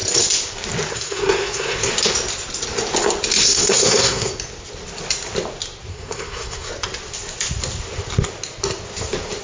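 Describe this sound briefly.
A caver climbing down over rock: metal harness hardware clinking and scraping.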